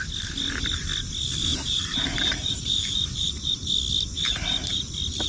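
Insects chirping in a steady, rapidly pulsing trill, over a low rumble of wind on the microphone. A single sharp click near the end.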